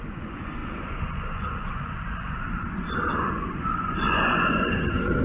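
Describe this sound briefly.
Countryside ambience.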